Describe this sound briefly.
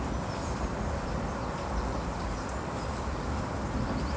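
Light rain falling steadily on a garden, a faint even hiss.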